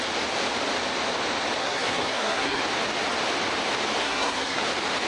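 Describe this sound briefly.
Rough ocean surf breaking on a sandy beach: a steady, even wash of noise with no breaks.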